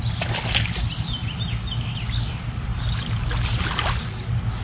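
A hooked fish splashing and thrashing at the pond's surface as it is pulled in by hand toward the bank, in two spells: about half a second in and again around four seconds in.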